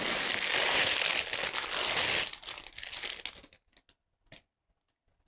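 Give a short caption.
Plastic packaging bag crinkling loudly as a bundle of hair extensions is handled and unwrapped.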